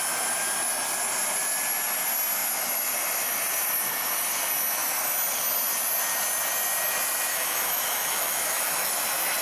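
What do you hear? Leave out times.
Small gas turbine of a large-scale RC EC-120 model helicopter running on the ground: a hissing rush with a high whine that rises slowly in pitch as the turbine and rotor spool up.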